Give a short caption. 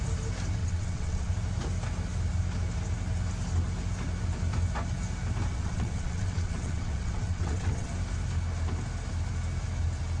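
12-inch gauge miniature railway locomotive running along the track: a steady low engine drone.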